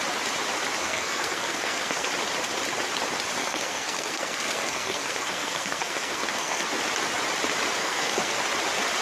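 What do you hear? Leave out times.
Steady rain falling on a tarp shelter overhead, an even hiss with scattered sharper drop ticks.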